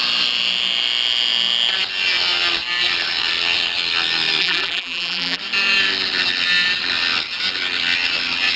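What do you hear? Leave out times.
Dremel Model 285 rotary tool running at its low speed, a half-inch 60-grit sanding band on a drum grinding black paint off a metal panel's hinge. A steady motor whine whose lower pitch wavers as the band bears on the metal.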